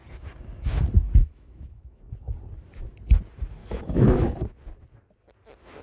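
Close, muffled rustling of a fleece blanket and handling of the phone, with several dull thumps, one cluster about a second in and another a little past three seconds, then a longer muffled rustle.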